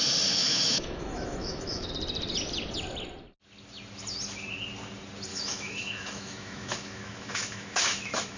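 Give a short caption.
Birds chirping in the background.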